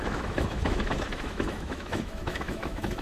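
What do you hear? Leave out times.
Mountain bike ridden down a rough enduro trail: a steady rumble of tyres over dirt and rock, with constant small knocks and rattles from the bike.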